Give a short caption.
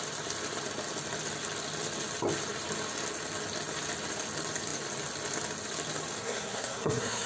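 Browned pork and rabbit pieces sizzling steadily in hot oil in a frying pan.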